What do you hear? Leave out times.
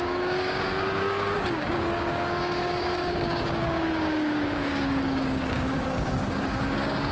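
Racing sidecar's engine heard onboard at high revs.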